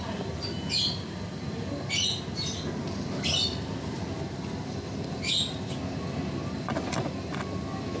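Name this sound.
bird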